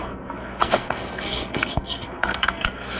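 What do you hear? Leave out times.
Scattered sharp knocks and clanks of steel and a clamp being handled on a welded steel sawmill bunk, about a dozen separate hits at uneven spacing.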